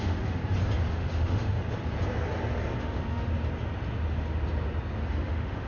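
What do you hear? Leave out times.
Intermodal freight train cars carrying truck trailers rolling past close by: a steady low rumble of steel wheels on rail, with scattered clicks and clanks.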